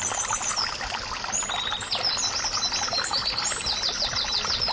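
Birds chirping in quick runs of high trills over a steady background of trickling water.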